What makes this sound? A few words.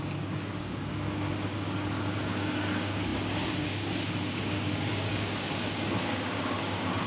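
machine hum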